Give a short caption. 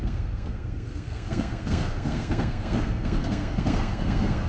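CSX freight train of autorack cars rolling past at close range.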